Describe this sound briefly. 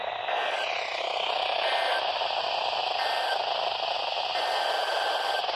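Steady static hiss from a Midland weather radio.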